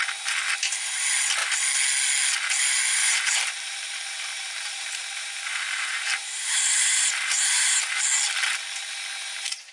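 Metal being worked by hand in back-and-forth rasping strokes, each just under a second, in runs of a few strokes with a steadier scraping stretch between them. Plausibly the cutting of a relief notch in a metal bracket to make it easier to bend.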